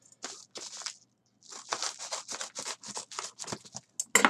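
Scissors cutting open a paper envelope: a run of quick snips, loudest near the end.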